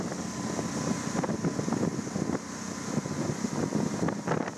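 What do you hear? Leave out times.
Small mud motor on a boat running steadily with a low droning note as it pushes through weedy water.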